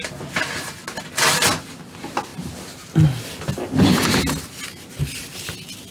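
Hands handling craft materials on a cutting mat: scattered rustles of paper and light knocks as pieces are picked up and moved, with a sharp click at the very start.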